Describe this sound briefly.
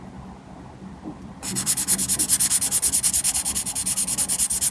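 Small plastic model-kit part being sanded by hand. Quick short strokes give way to two longer spells of steady rubbing.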